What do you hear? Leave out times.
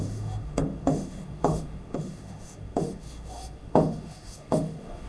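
A marker pen writing on a board.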